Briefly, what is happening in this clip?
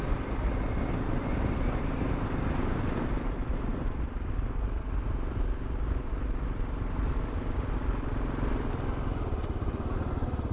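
2023 Kawasaki KLR 650's fuel-injected single-cylinder engine running steadily as the bike gets going on the highway.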